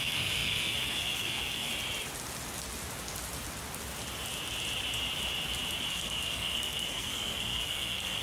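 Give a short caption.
Steady, high-pitched insect drone in the forest.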